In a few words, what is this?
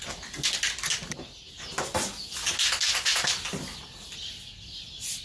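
spray can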